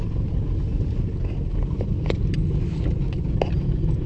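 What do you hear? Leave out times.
Pontoon boat's outboard motor running with a low, steady rumble, with a few faint clicks on deck.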